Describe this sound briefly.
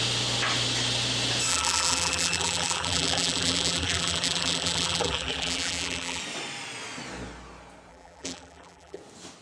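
A shop power tool's electric motor runs steadily with a low hum and a whine, with occasional knocks of wood.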